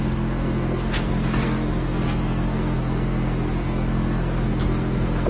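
Steady hum of a large shop drum fan running, with a few faint scrapes of a broom sweeping debris.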